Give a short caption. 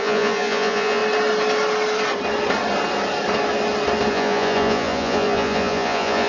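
Abrasive blast gun in a sandblasting cabinet hissing steadily as it blasts a small metal mixer part.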